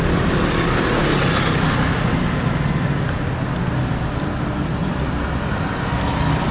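Street traffic dominated by motor scooters: engines running steadily under a constant road-noise hiss, with a louder rush about a half to one and a half seconds in as a vehicle goes by close.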